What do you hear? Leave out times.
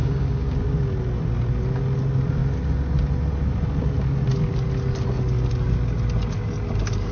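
Mercedes-Benz car heard from inside the cabin while driving slowly: a steady low engine and road hum.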